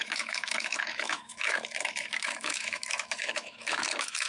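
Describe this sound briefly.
A wiring harness being pulled out of a 2016–2019 GMC Sierra LED headlight's plastic housing: a busy run of clicks, crackles and scrapes as the wires, plastic clips and connectors drag and rattle against the housing.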